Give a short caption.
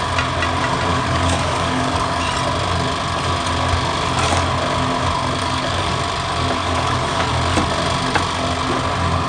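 Small electric drum mortar mixer running with a steady hum, while a shovel scrapes and knocks through sand and cement now and then.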